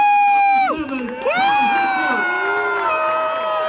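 A man's voice over a public-address system, drawn out in two long held shouts: a short one at the start, then one of nearly three seconds that steps slightly down in pitch toward the end. A crowd cheers beneath it.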